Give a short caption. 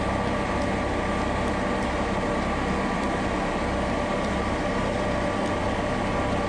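Vapour-blasting cabinet running: a steady hiss over a constant hum as the wet-blast gun sprays slurry onto a Honda CR500 aluminium engine case.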